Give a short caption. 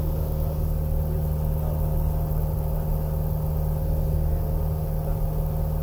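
Light propeller airplane's engine and propeller droning steadily in level cruise, heard from inside the cockpit.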